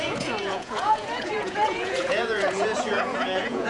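Several people talking at once, an indistinct overlapping chatter of voices.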